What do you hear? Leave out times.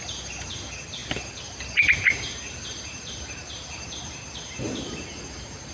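A caged yellow-vented bulbul giving short, sharp chirps.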